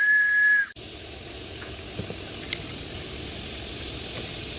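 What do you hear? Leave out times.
Four small plastic frisbee whistles sounded one after another.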